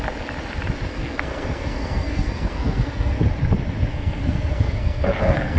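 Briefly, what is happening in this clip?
Mountain bike rolling fast over a gravel dirt road: tyres crunching on loose stones and the bike rattling, with wind buffeting the microphone.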